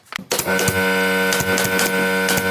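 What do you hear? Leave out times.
Hammer strikes on pallet wood: scattered knocks.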